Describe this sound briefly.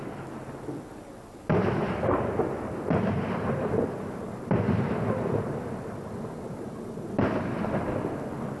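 Aerial fireworks bursting.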